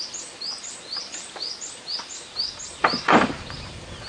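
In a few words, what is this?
outdoor ambience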